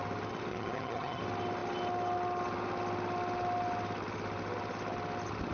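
Abaseen Express passenger train running away along the track: a steady rumble of wheels on rails, with a steady humming tone through it.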